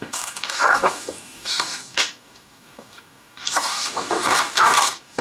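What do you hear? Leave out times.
Paper being cut and handled on a cutting board.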